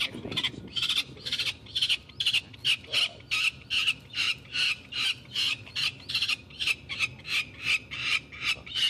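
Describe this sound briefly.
Downy peregrine falcon chick calling while being held in the hand.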